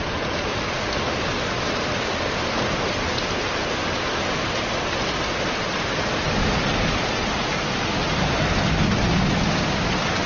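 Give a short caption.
Heavy rain pouring steadily on trees and foliage. Deep low rumbles swell under it several times.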